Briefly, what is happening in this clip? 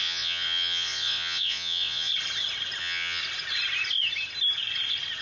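Songbirds chirping and singing, many short high notes rising and falling and overlapping in a busy chorus.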